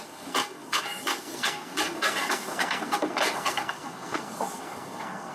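A 1906 H.K. Porter compressed-air mine locomotive getting under way, its cylinders exhausting air in sharp chuffs about three a second. About three and a half seconds in, the chuffs fade into a steady hiss as the locomotive moves off down the track.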